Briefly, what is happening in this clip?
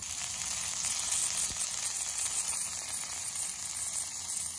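Gar fillets sizzling steadily as they fry in oil and honey in a small steel pan over an open wood fire.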